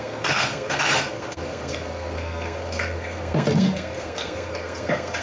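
Metal ladle clanking and scraping against cooking pots on a stove: two longer scrapes about half a second in, then scattered sharp knocks, over a steady low hum.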